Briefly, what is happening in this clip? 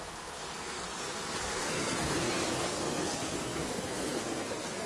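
Small sea waves breaking and washing over a pebble beach.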